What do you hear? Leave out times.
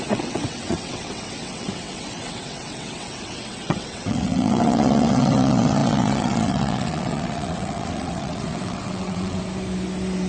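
A few light knocks and clicks over steady background noise.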